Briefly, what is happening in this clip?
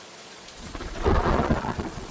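Steady rain with thunder.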